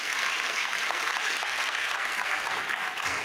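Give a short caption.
Audience applauding.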